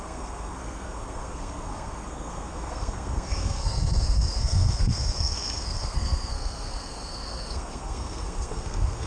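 Wind buffeting the microphone in low rumbling gusts, heaviest about four to five seconds in, while a high, slightly wavering whirr runs for about four seconds through the middle.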